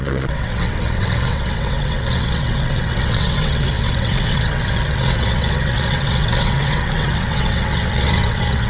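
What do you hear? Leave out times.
Bulldozer's diesel engine running steadily under a deep, even drone, with a few short, louder bursts of noise scattered through it.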